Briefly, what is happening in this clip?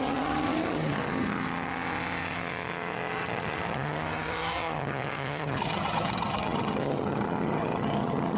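Drag-race car engines on a drag strip.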